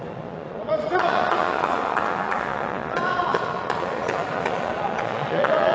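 Players' voices shouting and calling out in an echoing sports hall, rising about half a second in and held in long calls, with several sharp knocks scattered among them.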